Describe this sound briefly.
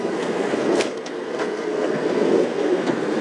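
Open safari vehicle's engine running as it drives over rough bush ground, with occasional knocks and rattles from the vehicle.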